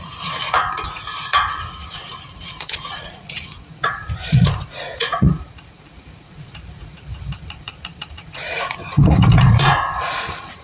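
Light metal clicks and scrapes of an adjustable peg spanner turning a fine-threaded locking ring into a BSA Bantam D7 rear wheel hub. The clicks come in scattered bursts through the first half, then stop, and a louder clatter of handling comes near the end.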